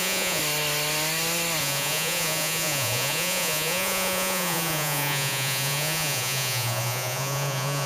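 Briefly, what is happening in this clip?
Two-stroke chainsaw running at idle.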